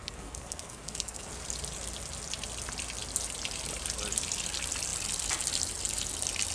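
Fluid draining in a thin stream from a swelling on a cow's belly and spattering onto the bedding below: a steady wet patter of many small drips and splashes that grows a little louder.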